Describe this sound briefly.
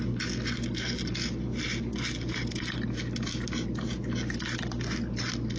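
A cat crunching dry kibble.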